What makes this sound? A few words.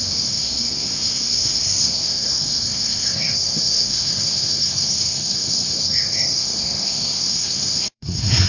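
insects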